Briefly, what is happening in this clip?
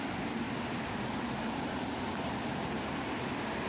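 Water rushing steadily over rocks in a small waterfall and rocky stream.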